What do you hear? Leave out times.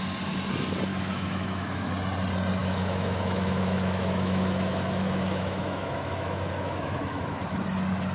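Kubota DC70 rice combine harvester's diesel engine running steadily under load while the machine cuts rice, with a continuous low hum.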